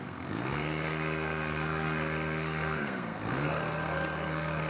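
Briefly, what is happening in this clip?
Gas string trimmer's small two-stroke engine running at high revs while trimming grass.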